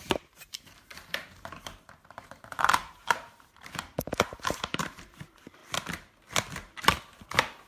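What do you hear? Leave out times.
Irregular clicks, knocks and rustles of hard plastic parts being handled, as a Dyson DC40 vacuum's wand is pushed into its hose.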